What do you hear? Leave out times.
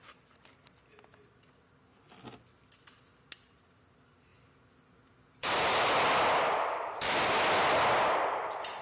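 Handgun fire at an indoor range.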